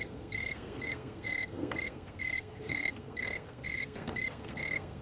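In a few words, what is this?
cricket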